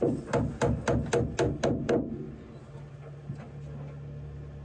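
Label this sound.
hammer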